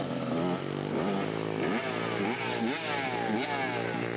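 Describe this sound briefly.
Dirt bike engine revving hard and easing off over and over as it rides, its pitch swooping up and down.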